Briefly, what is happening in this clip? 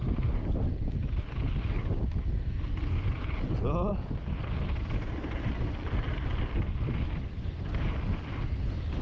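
Wind buffeting the microphone and knobby mountain-bike tyres rolling fast over a dirt trail during a descent: a loud, steady rushing noise that swells and dips a little with the terrain.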